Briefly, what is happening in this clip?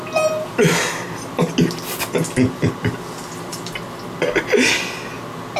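Cat meowing with its face in bathwater, unhappy at being bathed.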